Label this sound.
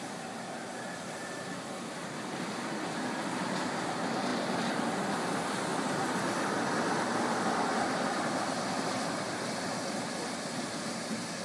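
diesel locomotive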